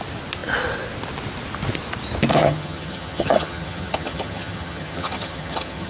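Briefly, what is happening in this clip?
Wood campfire crackling in small irregular pops, with a few louder taps and scrapes of a metal spatula against the metal pan as a flatbread is turned.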